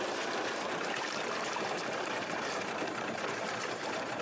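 Water splashing and sloshing as a hooked fish thrashes at the surface beside a boat.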